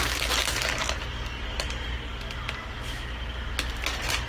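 Plastic mailer bag crinkling as it is handled and shaken, loudest in the first second, then quieter with a few faint ticks.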